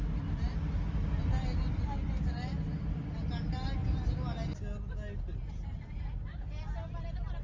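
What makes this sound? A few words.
vehicle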